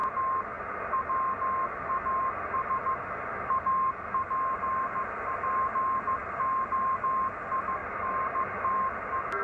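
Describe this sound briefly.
Morse code (CW) signal heard through an ICOM IC-725 HF transceiver's speaker: a steady mid-pitched tone keyed in dots and dashes over a bed of band-noise hiss.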